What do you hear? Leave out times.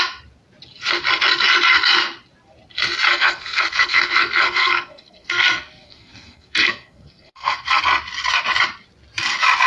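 Kitchen knife slicing red bell pepper into strips on a glass cutting board.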